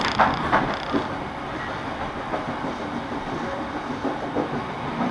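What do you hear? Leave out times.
Argo Parahyangan passenger train running along the track, a steady rolling noise of wheels on rail heard from inside the coach at the window.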